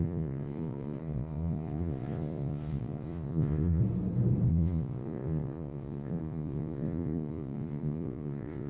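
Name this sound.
rumble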